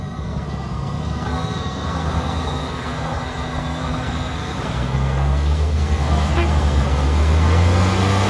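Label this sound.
vehicle engine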